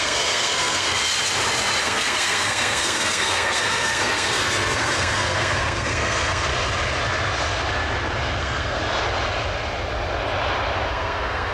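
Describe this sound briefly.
Departing Embraer E170 jet airliner with its two General Electric CF34-8E turbofans.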